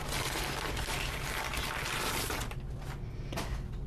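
Crumpled brown kraft packing paper crinkling and rustling as hands dig through it, for about two and a half seconds, then it goes quieter.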